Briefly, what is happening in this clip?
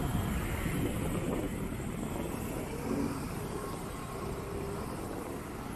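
Ride-along road noise from a motorcycle in city traffic: engine and tyre noise mixed with the sound of surrounding cars and motorcycles, swelling and easing as vehicles pass.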